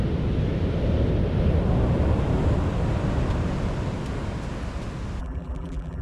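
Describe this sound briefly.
Surf breaking and washing up a sandy beach, a steady rush of water with wind buffeting the microphone.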